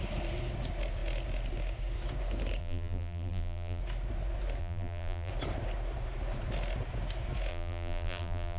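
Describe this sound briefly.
Steady wind buffeting the microphone, with a strong low rumble and scattered rattling clicks.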